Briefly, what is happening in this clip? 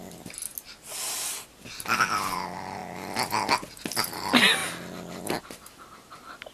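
A dog growling in several low, rumbling spells while play-fighting with a cat, with a couple of brief higher cries between them.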